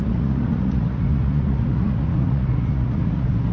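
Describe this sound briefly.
Steady low rumble of city road traffic heard from an elevated walkway, continuous and unchanging in level.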